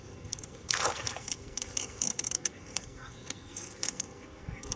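A hooked bass splashing at the water's surface as it is fought to the side of the canoe, with one louder splash about a second in and scattered small clicks and knocks.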